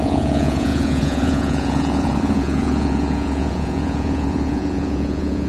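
Engine of a small passenger motorboat running steadily at an unchanging pitch.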